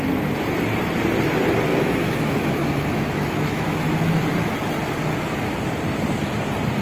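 Steady city street traffic noise, with the engines of double-decker buses and cars running close by.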